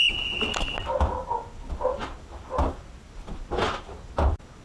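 A Tabata interval-timer app on a phone gives a high beep marking the start of a 20-second work round. Then come several thuds and knocks as a person jumps up onto a bench and lands on it.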